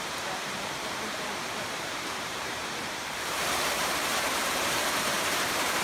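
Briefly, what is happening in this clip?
River rapids rushing over rocks.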